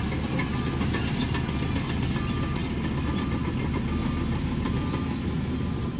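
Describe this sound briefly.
Diesel engines of heavy earthmoving machinery running steadily.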